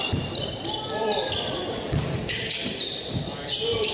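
A basketball dribbled on a hardwood gym floor, with a few thuds a little after midway, and sneakers squeaking sharply as players cut and drive.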